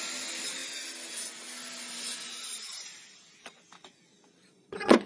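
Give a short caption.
Power tools working pine boards. A cordless drill with a sanding pad winds down.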